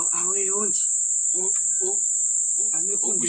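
A steady, high-pitched insect shrill, with a man's voice talking in short stretches over it.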